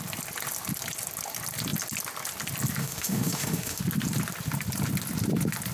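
Rain dripping and trickling, with many scattered drops ticking sharply over a faint hiss. A low rumble swells in the second half.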